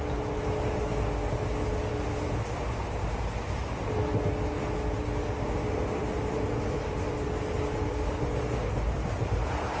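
Indian Railways ICF passenger coach running along the track, heard from on board: a steady low rumble of wheels on rail. A steady two-note tone sounds twice, for a few seconds each time.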